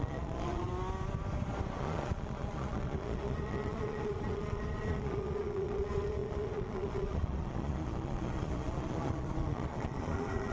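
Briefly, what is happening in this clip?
Rotax Max 125 cc single-cylinder two-stroke kart engine heard onboard at racing speed, its pitch climbing as it accelerates and falling as it slows for corners, over and over.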